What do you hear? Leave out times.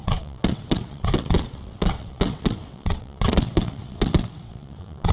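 Aerial firework shells launching and bursting in quick succession.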